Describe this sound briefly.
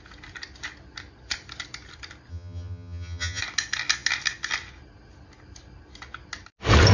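Small plastic toy cars clicking and rattling as they are handled, with scattered light clicks and a few longer rattles.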